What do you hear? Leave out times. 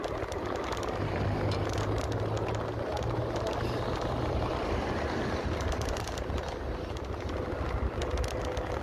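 Wind rushing over the microphone of a phone carried on a moving bicycle, with steady road rumble and a few sharp knocks from bumps.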